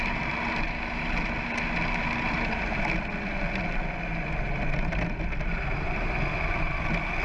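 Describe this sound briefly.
Brushless electric drive of a 1/10-scale Turnigy Trooper SCT 4x4 RC short course truck, heard from a camera mounted on the truck. A motor whine rises and falls with the throttle over steady rumbling from the tyres on rough tarmac.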